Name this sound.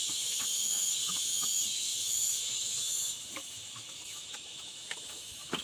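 insects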